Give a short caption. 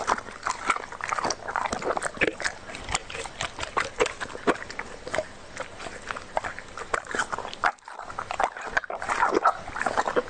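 Doberman pinscher eating raw meat: continuous wet chewing, biting and smacking.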